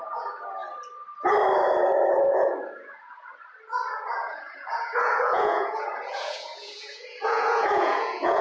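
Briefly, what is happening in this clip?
A dog howling in several drawn-out bouts.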